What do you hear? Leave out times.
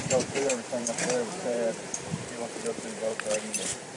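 Indistinct voices of people talking at a distance.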